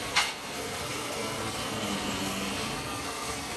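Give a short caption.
Metal lathe running while machining steel truck wheel nuts: a steady machine drone with thin whining tones. Over it come a few short rising squeaks and scattered sharp metallic clinks.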